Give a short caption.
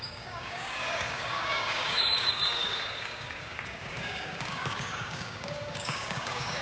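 A basketball bouncing on a hardwood gym floor during play, over continuous chatter and calls from players and spectators echoing in a large gym.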